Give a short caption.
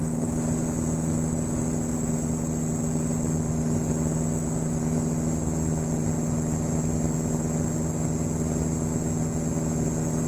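Van's RV-7 light aircraft's piston engine and propeller droning steadily in flight, heard from inside the cockpit, with a constant high-pitched whine above it.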